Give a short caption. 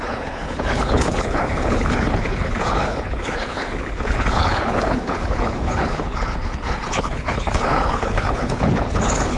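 Wind buffeting the microphone during a fast downhill mountain bike run, with the rattle and knocks of the bike and its tyres over a rough dirt trail.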